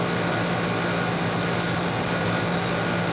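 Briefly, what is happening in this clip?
Steady room tone: a constant low hum over an even hiss, with no change.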